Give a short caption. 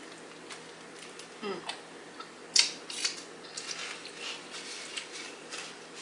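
Close-miked chewing of a bite of toasted sub sandwich: scattered wet mouth clicks and small crackles of the crusty bread.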